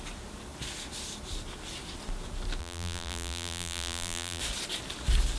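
Gloved hands pressing and patting a disc of crumbly whole-wheat cracker dough flat on parchment paper, with rustling and scraping of the paper and disposable gloves. Near the end comes a low thump as a wooden rolling pin is laid onto the dough.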